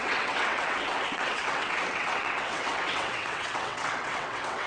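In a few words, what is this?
audience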